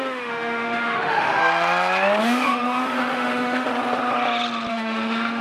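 A drifting car's engine is revving under load with tyres squealing in a slide. The engine note sags, climbs about two and a half seconds in, then holds steady.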